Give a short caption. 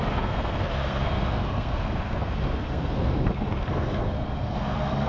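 RAF Puma twin-turbine helicopter running with its rotors turning: a loud, steady roar of turbines and rotor blades.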